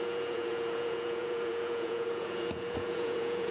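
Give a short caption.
Router spinning in a router table, running steadily with a high hum, alongside the dust extraction.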